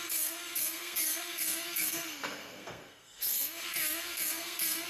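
Die grinder running at high speed, its abrasive pressed against the edge of a steel tube in repeated strokes about twice a second, grinding off mill scale before welding. The motor's pitch dips at each stroke as it loads. It eases off briefly about halfway through, then picks up again.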